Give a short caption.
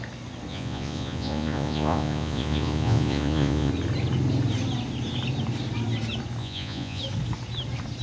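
A flock of young chickens peeping and clucking, with many short high cheeps throughout.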